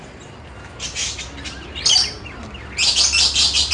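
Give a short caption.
Small birds chirping in short, high calls.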